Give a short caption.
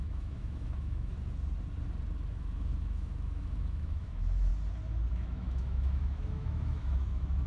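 Scania Omnidekka double-decker bus running under way, heard from the top deck.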